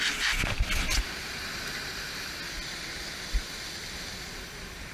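Ocean surf breaking against a rocky shoreline: a loud crash and rush of water mixed with a few thumps in the first second or so, then a steady wash of surf.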